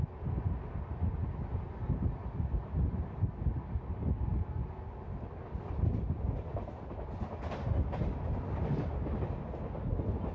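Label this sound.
train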